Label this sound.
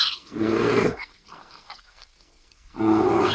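raccoon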